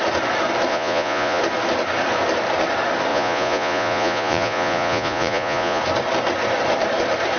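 O-gauge model train cars, plastic Chessie System covered hoppers, rolling past on three-rail track: a steady metallic wheel-and-rail clatter made of many small rapid clicks.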